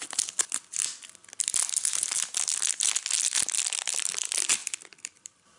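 Thin clear plastic bag crinkling as it is opened and a foam bread-loaf squishy is pulled out of it. Scattered crackles at first, dense and continuous from about one and a half seconds in, stopping shortly before the end.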